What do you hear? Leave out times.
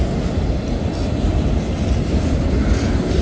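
Freight train of autorack cars rolling past: a steady low rumble of steel wheels on rail.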